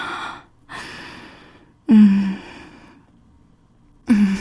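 A woman's breathy sighs and moans. It starts with a long breathy exhale. About two seconds in comes a loud voiced moan, and near the end a shorter, broken moan.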